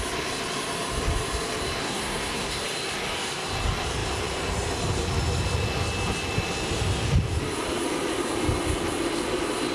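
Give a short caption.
Jet turbine running nearby.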